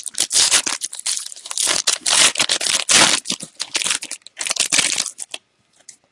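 Foil wrapper of a trading-card pack being torn open and crinkled: dense crackling for about five and a half seconds, then only faint light clicks as the cards are handled.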